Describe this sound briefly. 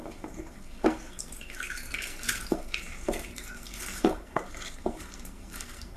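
Wet, freshly rinsed mixed grains (pearl barley with black and red rice) sliding out of a stainless steel bowl and dropping into a rice cooker's inner pot. Scattered small wet impacts.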